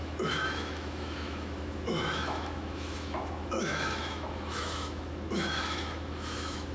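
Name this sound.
breathing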